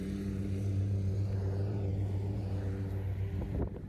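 A motor runs with a steady, even drone throughout. Near the end a short rising sound cuts in over it, and the drone is quieter after that.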